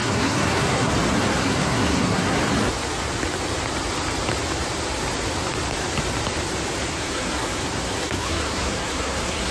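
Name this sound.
stream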